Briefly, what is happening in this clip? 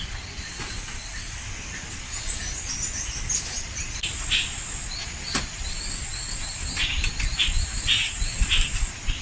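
Forest ambience: birds chirping and calling in short notes, with insects trilling steadily, high-pitched.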